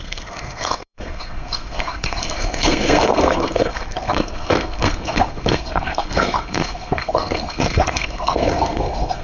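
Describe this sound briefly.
Close-up eating sounds: a person biting into and chewing translucent sweets, with many sharp, crunchy clicks and wet chewing throughout.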